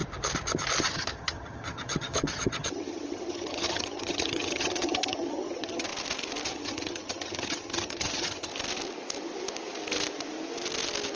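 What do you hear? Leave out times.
Ferrocerium fire-starter rod scraped again and again with a steel edge, a long run of rapid rasping strikes aimed at wood shavings.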